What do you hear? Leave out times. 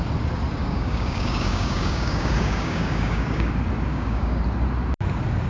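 Road traffic at a busy junction.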